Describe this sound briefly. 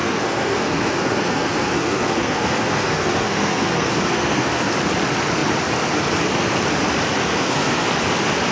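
Creek water rushing steadily over small rocky cascades and across a flooded rock walkway.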